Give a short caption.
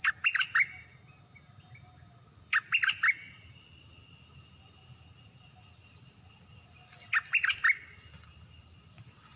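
Stripe-throated bulbuls singing.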